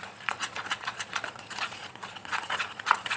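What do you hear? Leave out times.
A spoon stirring and scraping against a small bowl, mixing milk powder into a little milk: a quick, irregular run of clicks and scrapes.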